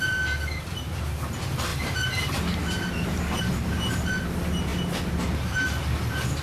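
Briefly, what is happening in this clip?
Sleeper train running on the rails: a steady low rumble with frequent rattling clicks and brief high squeaks.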